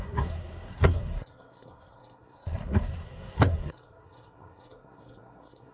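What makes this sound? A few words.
mechanical clunks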